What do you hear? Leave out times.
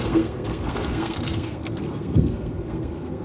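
Two-wheel-drive vehicle driving through deep snow, heard from inside the cab: a steady engine drone under the continuous crunch and scrape of tyres and body pushing through snow, with a few louder knocks from bumps.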